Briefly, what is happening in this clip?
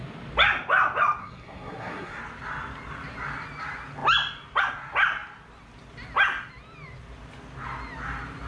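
Newborn chihuahua puppies crying while being handled: about seven short, sharp yelps in three quick groups, with fainter thin squealing in between.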